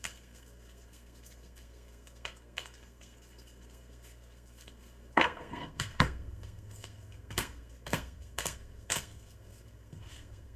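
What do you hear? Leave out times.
Hard plastic card holders being handled and set down on a table: scattered sharp clicks and clacks.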